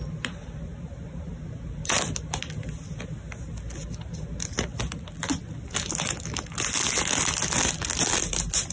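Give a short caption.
Clear plastic shrink-wrap being torn and peeled off a boxed Apple Pencil, crinkling and crackling.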